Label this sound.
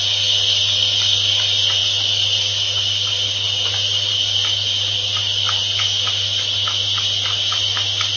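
bath water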